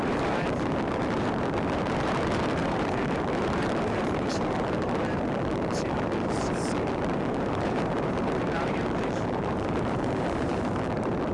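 Steady, loud wind buffeting the microphone aboard a sailboat under way in a stiff breeze, a constant rumbling rush.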